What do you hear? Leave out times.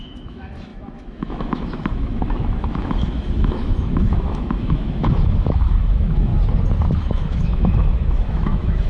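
Tennis ball struck by racquets and bouncing on a hard court during a rally.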